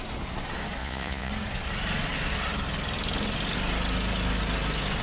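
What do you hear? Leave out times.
Auto-rickshaw engine running while riding, heard from inside the passenger cabin: a steady low engine hum with road rattle, easing off and picking up again a few times as it slows and speeds up.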